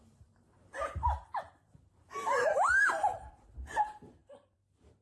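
A woman laughing while her feet are tickled, in several short bursts with quiet gaps between. The loudest burst, about halfway through, is a high squeal of laughter that rises and falls in pitch.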